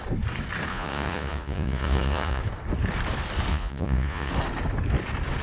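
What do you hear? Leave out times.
Wind buffeting a body-mounted action camera's microphone during a downhill ski run, mixed with alpine skis hissing and scraping over packed groomed snow.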